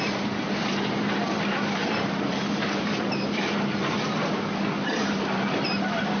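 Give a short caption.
Jianxing 670B motorised stainless-steel retractable folding gate travelling on its caster wheels, its drive motor humming steadily under irregular rattles and clicks.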